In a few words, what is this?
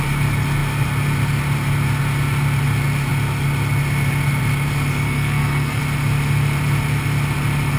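ATV engine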